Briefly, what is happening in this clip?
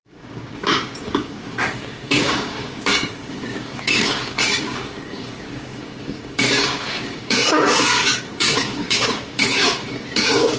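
Metal cookware clinking and scraping.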